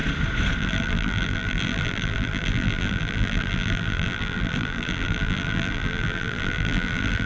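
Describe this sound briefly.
Vespa GTS Super Sport 125 scooter's single-cylinder four-stroke engine running at a steady cruise, under heavy wind rumble on the microphone, with a steady whine running through it.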